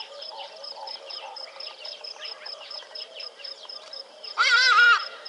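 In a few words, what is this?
bird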